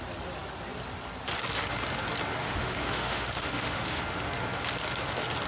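Stiff brown paper crinkling and rustling as gloved hands fold it around a package, starting suddenly about one and a half seconds in, over a low steady background hum.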